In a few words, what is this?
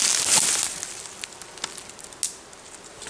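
insect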